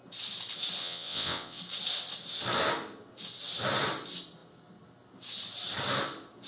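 Hissing in repeated short bursts, about five in a row, each lasting roughly a second with brief pauses between.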